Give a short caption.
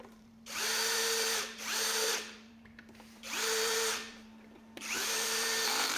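Cordless drill-driver driving screws into a hoverboard's plastic shell, in about eight short bursts of motor whine. Each burst spins up and winds down, and the last few run longer.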